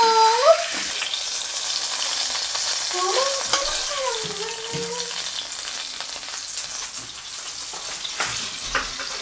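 Food sizzling in a frying pan: a steady hiss that slowly fades, with a sharp click near the end.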